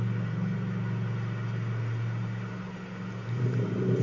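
A steady low hum that fades about three seconds in, giving way to a rougher, rustling low sound near the end.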